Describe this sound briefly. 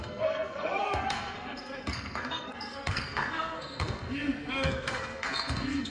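A basketball bouncing on a hardwood gym floor as it is dribbled, amid shouting and chatter from players and spectators, all echoing in a large gymnasium.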